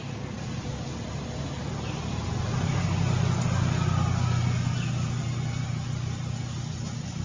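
Low rumble of a motor vehicle's engine passing, swelling about halfway through and then easing, over a steady hiss.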